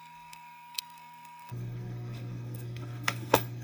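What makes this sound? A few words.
clicks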